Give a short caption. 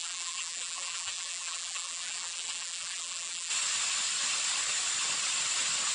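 Large horizontal band sawmill blade running and cutting through a big log, a steady high-pitched hiss.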